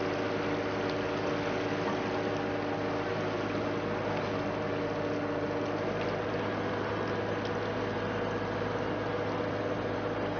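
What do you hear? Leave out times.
An engine running steadily, a constant multi-toned hum over a wash of noise.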